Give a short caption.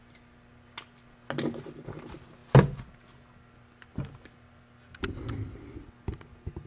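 Handling noise close to the microphone: scattered clicks and knocks with paper rustling as a printed sheet is brought up and held.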